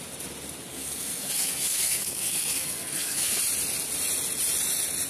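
A large white sheet rustling as it is spread over the pull-out bottom plate of a manual heat press. The noise swells about one and a half seconds in and stays uneven.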